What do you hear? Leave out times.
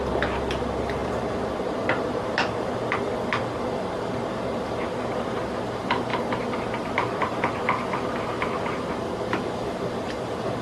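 A utensil clinks and scrapes against an enamel pot as a milky coconut and cornstarch mixture is stirred: scattered light ticks, coming in two bunches, over a steady faint hiss.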